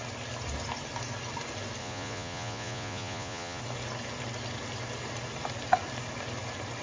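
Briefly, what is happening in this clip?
Vegetables sizzling steadily in a pan over a gas flame.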